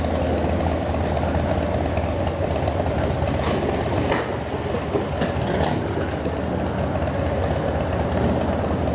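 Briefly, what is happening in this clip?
V-twin cruiser motorcycle engine running steadily while riding, a continuous low rumble.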